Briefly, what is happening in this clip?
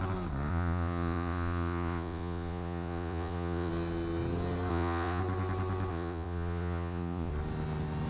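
Motorcycle engine accelerating through the gears. Its pitch climbs steadily and drops sharply at each upshift, several times over.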